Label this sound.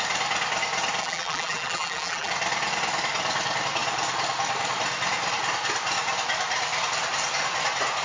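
motorcycle engine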